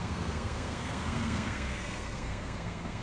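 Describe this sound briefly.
A truck driving past on the road.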